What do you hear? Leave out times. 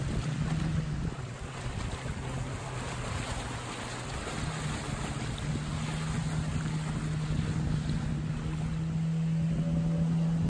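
Boat's outboard motor running steadily under way upstream, with water rushing past the hull and wind on the microphone.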